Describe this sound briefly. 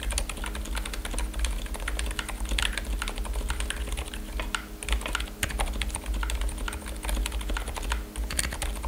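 Continuous typing on a Glorious GMMK Pro mechanical keyboard, built with lubed Silent Alpaca silent linear switches, GMK Cafe ABS keycaps, a polycarbonate plate and gasket mount.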